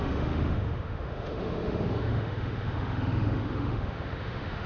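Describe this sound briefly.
Motorcycle engine running steadily while under way, heard from the rider's own bike.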